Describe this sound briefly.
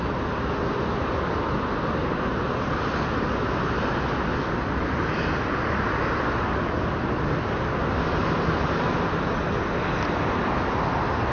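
Distant city traffic noise.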